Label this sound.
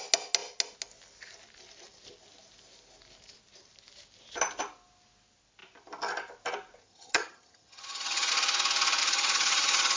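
wire wheel brush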